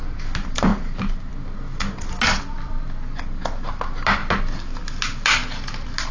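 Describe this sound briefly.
An Upper Deck Splendor hockey card box being handled and opened by hand: scattered sharp clicks and taps of cardboard and packaging, with light rustling.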